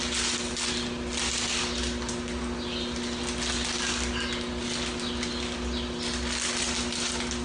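Parchment paper rustling and crinkling in irregular bursts as a sponge cake is rolled up in it by hand, over a steady low electrical hum.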